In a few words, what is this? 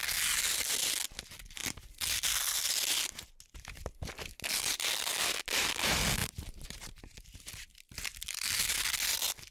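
velcro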